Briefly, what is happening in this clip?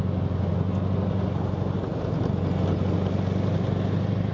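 A British Warrior tracked infantry fighting vehicle driving along a dirt track.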